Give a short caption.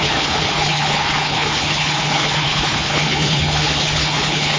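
Large band sawmill running steadily, its blade ripping lengthwise through a thick mahogany log, over a steady motor hum.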